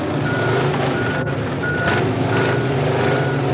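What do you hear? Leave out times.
Engines of off-road drag-race vehicles running with a steady low drone.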